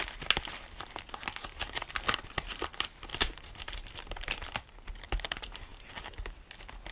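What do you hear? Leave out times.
Sheets of paper rustling and crinkling as they are lifted and flipped through in the pockets of a leather accordion file, a dense run of small crackles and rustles.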